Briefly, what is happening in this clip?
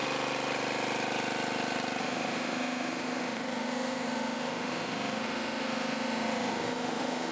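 Tecumseh small engine driving the hydraulic pump of a log splitter, running steadily at a constant speed.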